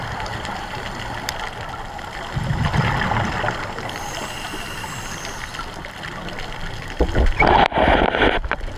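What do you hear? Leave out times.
Scuba diver breathing through a regulator underwater.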